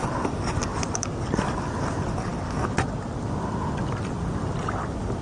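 Steady rush of a flowing river, with a few sharp clicks on top: a quick pair about a second in and a single louder click about halfway through.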